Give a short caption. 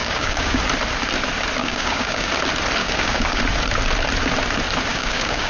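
Steady rain falling, with individual drops ticking and pattering on wet surfaces.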